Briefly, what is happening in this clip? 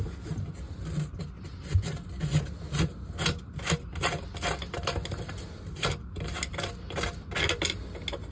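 Hand-work noises at a sump pit lid: scattered clicks and knocks as the PVC discharge pipe, power cord and lid are handled.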